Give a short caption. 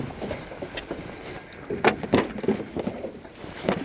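A hooked pike thrashing at the surface as it is netted beside a small boat: irregular splashing with sharp knocks.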